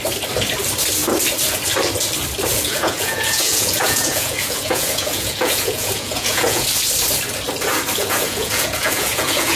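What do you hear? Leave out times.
Water poured from a plastic dipper over a metal tabletop gas stove, splashing and running off, with irregular knocks and clatter throughout.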